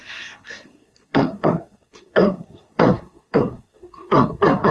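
A run of about nine short knocks from a pen or stylus striking the writing surface as figures are written, starting about one and a half seconds in, after a brief soft hiss at the start.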